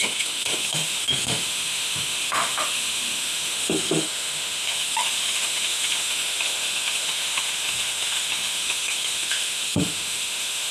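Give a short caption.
Mussels and tofu cubes sizzling steadily in hot oil in a wok.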